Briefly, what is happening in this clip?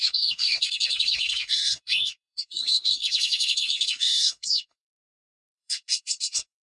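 Lined seedeater (Sporophila lineola) singing.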